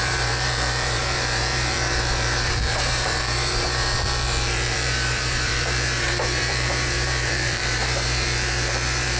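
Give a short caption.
Electric pet hair clippers running with a steady hum as they shave a dog's matted coat, with a few short clicks now and then.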